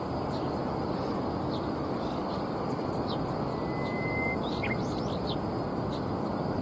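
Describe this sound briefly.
Steady outdoor background hiss with many short, high chirps of small birds scattered through it, and a few brief thin whistles.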